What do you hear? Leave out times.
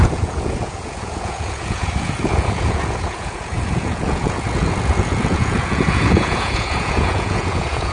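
Wind buffeting a phone microphone while riding a bicycle over pavement, with tyre rumble and irregular small knocks from the ride.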